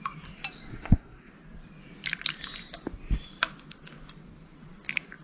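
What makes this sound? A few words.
ladle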